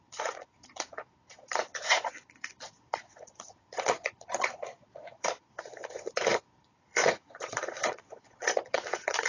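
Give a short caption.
Rummaging through makeup.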